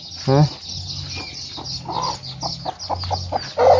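A chicken clucking in a run of short, repeated calls that grow louder near the end. It is an agitated, aggressive bird.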